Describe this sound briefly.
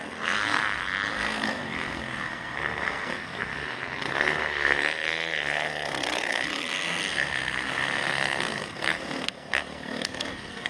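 Motocross dirt bike engine heard on board, revving up and falling off again and again as the rider accelerates and backs off around the track.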